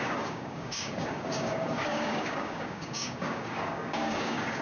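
Heavy power forging hammer striking a red-hot steel flange ring on the anvil, blows coming about once a second over a steady machine noise.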